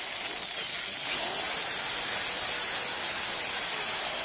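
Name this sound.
electric drill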